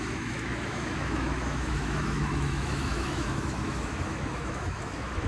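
Road traffic passing alongside: a vehicle's engine hum swells to its loudest about two and a half seconds in and then fades, over a steady low rumble.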